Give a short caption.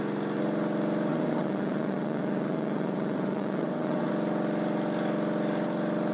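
Crossfire C3 12-inch subwoofer in a sealed box playing a low bass test tone of about 46 Hz, heard as a steady loud drone with buzzing overtones.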